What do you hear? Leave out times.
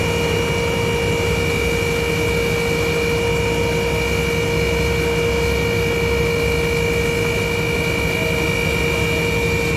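Truck-mounted crane's hydraulic power pack whining steadily as the telescopic boom extends. Underneath is the steady running of the UD Quester CWE280 truck's engine.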